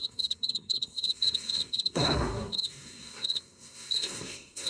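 Cricket chirping in short, evenly spaced double chirps, about four a second. From about two seconds in, brief rustling and knocking from a refrigerator being opened and food being put inside.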